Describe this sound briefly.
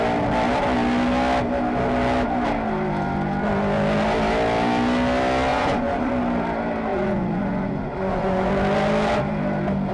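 Turbocharged four-cylinder engine of a hill-climb car driven hard, recorded onboard. It revs up through the gears.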